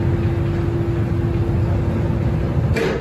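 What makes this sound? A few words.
coal train loading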